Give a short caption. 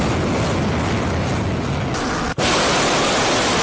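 Missile launch.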